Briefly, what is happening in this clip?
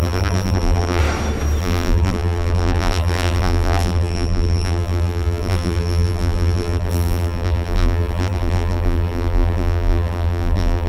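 Long, heavy iron ore freight train running, heard from on the wagons: a loud, steady low rumble with occasional sharp knocks and a faint high wheel squeal now and then.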